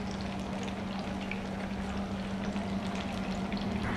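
Batter-coated pizza pinwheels frying in hot oil in a pan: a steady sizzle with scattered small crackles, over a low steady hum.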